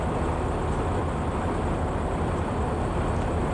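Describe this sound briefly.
Steady rumble of traffic and engines at a level crossing.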